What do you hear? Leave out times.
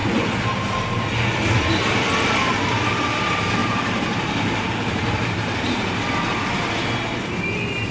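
Steady supermarket background noise: a constant low hum under an even rushing din, with faint brief sounds now and then.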